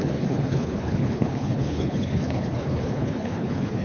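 Steady low rumble of city street traffic, with no distinct events.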